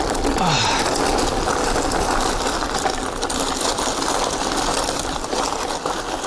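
Bicycle rolling over a rough gravel road: tyres crunching and skidding on loose stones and the bike rattling, a steady dense rattle of fine rapid clicks. A short exclamation about half a second in.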